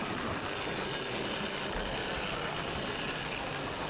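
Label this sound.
model train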